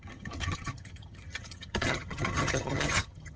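A light jangling, clattery rustle in two short bursts about two and three seconds in, over a steady low hum inside a car.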